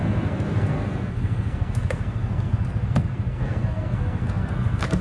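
Steady low street-traffic rumble, with several sharp clicks and snaps about 2, 3 and 5 seconds in as the plastic packing straps around a cardboard box are cut and pulled off.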